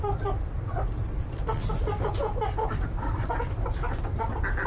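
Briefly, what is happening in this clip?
Chickens clucking in rapid runs of short calls, over a steady low rumble.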